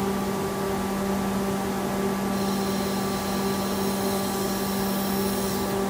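Haas SL30 CNC lathe standing powered with a steady electrical hum. From about two and a half seconds in, a faint high whine joins while the tool turret travels toward the spindle, stopping about six seconds in.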